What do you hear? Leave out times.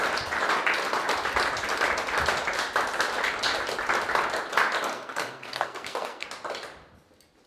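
Audience applauding.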